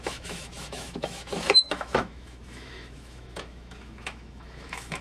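A cloth wiping the Wave Magnet antenna of a Zenith Trans-Oceanic radio in quick rubbing strokes, about five a second, to get the surface grime off, with a brief high squeak about one and a half seconds in. The rubbing then stops and a few light clicks and knocks follow.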